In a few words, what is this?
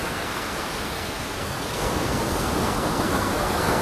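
wind and surf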